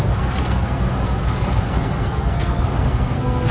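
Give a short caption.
A bus running along the road, heard from inside the cabin: a steady low rumble of drivetrain and tyres.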